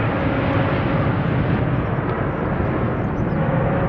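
Lockheed Martin F-35 Lightning II fighter jets flying overhead, their jet engines giving a loud, steady roar with a faint steady whine in it.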